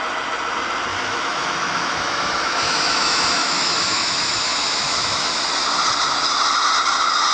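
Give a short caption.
Sound decoder in an H0 model V60 diesel shunting locomotive playing its diesel engine sound through the model's small speaker, a steady idle-like running.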